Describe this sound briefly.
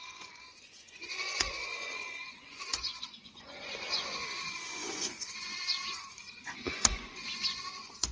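Goats or sheep bleating over and over, many wavering calls, some overlapping, with a few short sharp knocks between them.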